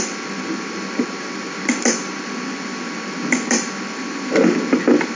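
Computer mouse clicks: three double clicks, each a press and release, about two seconds apart. A few softer knocks follow near the end.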